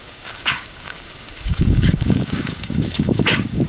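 A dog retching, with repeated irregular heaves that start just under two seconds in and run on to the end, sounding like choking as it brings up vomit. A sharp gulping click comes about three-quarters of a second in and another near the end.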